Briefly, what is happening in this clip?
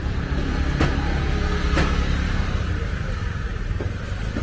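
Street market ambience: a steady low rumble of motor traffic, with a few sharp clicks or knocks.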